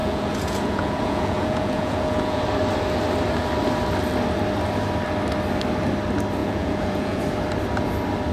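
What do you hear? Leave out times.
JR West 221 series electric train running at speed, heard from inside: a continuous rumble of wheels on rail under a steady whine, with scattered faint clicks.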